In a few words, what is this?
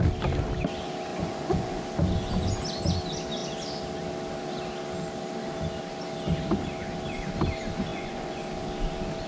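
kayak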